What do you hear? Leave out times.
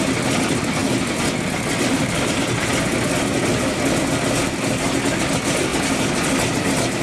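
A B-17 bomber's Wright R-1820 Cyclone nine-cylinder radial engines idling, a steady, loud propeller-engine drone.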